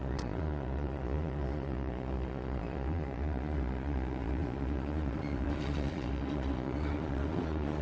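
Diesel railcar engine idling at a station stop, a steady low rumble with a regular pulse, heard from inside the car.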